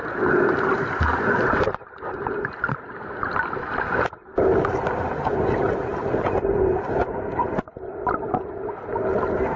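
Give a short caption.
Muffled underwater sound picked up by a submerged camera.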